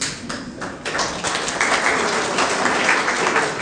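Audience applauding: a few scattered claps at first, building to a steady round of clapping about a second in.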